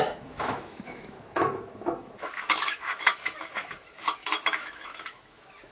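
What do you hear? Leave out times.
Metal clinks and light scrapes as the parts of a chrome basin tap are fitted back into the tap body with a metal tool. A few separate clinks come first.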